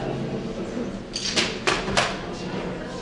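Three or four short, scratchy strokes from the Disarm violin, a violin built from a decommissioned firearm, about one and a half seconds in, over a faint murmur in the room.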